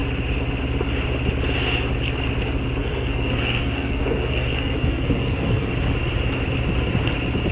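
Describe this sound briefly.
Sailboat's inboard engine running at a steady speed, a constant low drone.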